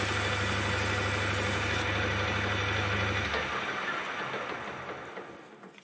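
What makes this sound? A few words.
lathe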